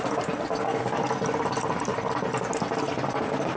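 Water bubbling steadily in the base of a Khalil Mamoon Exotica hookah as smoke is drawn through it.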